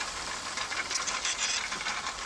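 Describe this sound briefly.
Hiss and crackle of chicken juices and fat dripping onto hot barbecue charcoal, with a dense run of sharp clicks and metal-on-metal scraping as chicken pieces are pushed off the rotisserie skewers with a fork.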